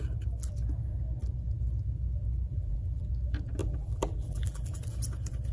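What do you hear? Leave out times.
A few scattered small clicks and taps of a precision screwdriver and tiny screws against the iPhone 8 Plus's metal front-camera bracket as the screws go back in, over a steady low hum.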